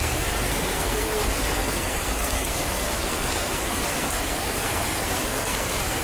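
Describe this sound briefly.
Steady rainfall: an even hiss of rain, with scattered sharper drop ticks.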